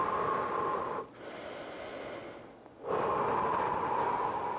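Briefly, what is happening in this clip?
A man breathing deeply and slowly as he recovers from exertion.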